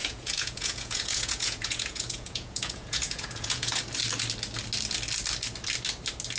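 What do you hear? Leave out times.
Foil wrapper of a Magic: The Gathering collector booster pack crinkling and crackling in the hands in irregular bursts as it is worked at to tear it open. The pack has no tear tab, so it resists opening.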